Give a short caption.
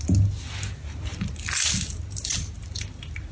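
Soaked, mushy Palmolive bar soap being squeezed and crumbled by hand in a tub of water: irregular soft crackling, crunching and squishing.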